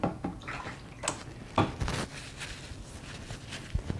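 Painting supplies being handled at a work table: a few light clicks and knocks, with short swishing water sounds.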